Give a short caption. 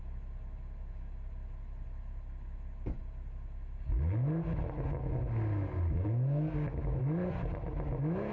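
BMW M340i's turbocharged 3.0-litre inline-six idling through its exhaust.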